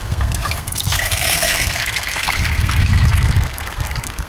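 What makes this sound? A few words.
pouring water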